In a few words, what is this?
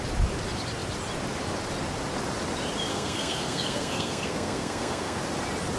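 crow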